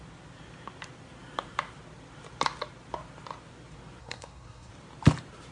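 Capped plastic water bottle handled in the hands: scattered small clicks and crackles, then one sharp knock about four and a half seconds in.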